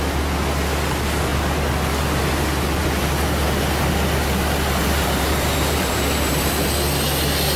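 Steady, loud drone of a boat engine under way, with a constant low hum beneath rushing noise of wind and water. It drops out for an instant near the end.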